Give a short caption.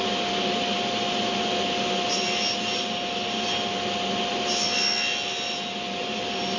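Sliding table saw running steadily while short hardwood pieces are crosscut on its sliding table.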